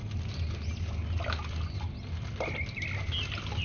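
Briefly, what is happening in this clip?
Water sloshing in a plastic basin and a plastic bag crinkling as toy figures are washed by hand, over a steady low hum.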